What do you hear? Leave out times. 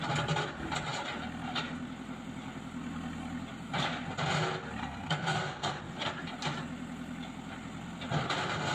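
JCB backhoe loader's diesel engine running steadily under hydraulic load as its backhoe bucket works through concrete paving slabs, with several louder bursts of scraping and crunching from the breaking concrete.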